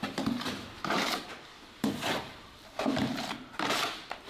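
Wet interior plaster being scooped and spread by hand with a steel smoothing trowel: a series of short scraping strokes, about one a second.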